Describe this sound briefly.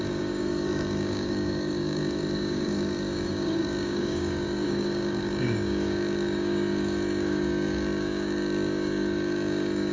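Milesto Elaine M3 espresso machine's pump humming steadily under load, pushing water through the coffee puck while a shot is pulled.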